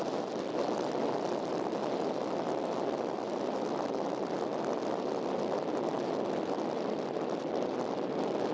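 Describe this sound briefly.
Steady wind buffeting the microphone of a camera mounted on the front of a vehicle driving along a gravel road, mixed with tyre and road noise.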